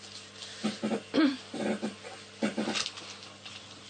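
A dog making short barks and whines in four brief bursts, the second loudest, over a steady low hum.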